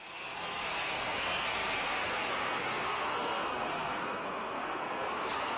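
Air rushing over a high-power rocket's onboard camera as it coasts to apogee: a steady rushing noise that starts suddenly and dies away near the end.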